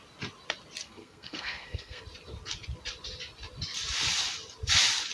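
Dry bean straw and husks rustling and crackling as they are gathered by hand. Scattered faint clicks at first, then louder rustling swishes about three and a half and four and a half seconds in.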